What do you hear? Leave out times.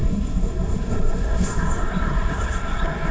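Low drone of a suspense film score.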